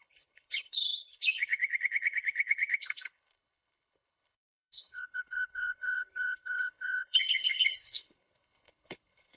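A songbird singing two phrases: a fast trill of about ten notes a second, a pause, then a slower series of about four clear notes a second that ends in a quick, higher flourish.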